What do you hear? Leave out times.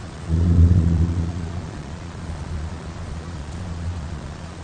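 Thunder rumbling.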